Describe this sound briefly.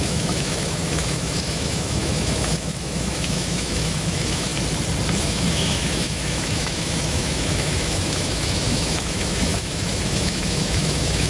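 Boneless chicken thighs sizzling steadily on a hot Blackstone flat-top griddle, over a steady low hum.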